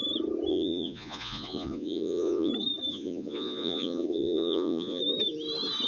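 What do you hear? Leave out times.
A flock of lotan pigeons cooing.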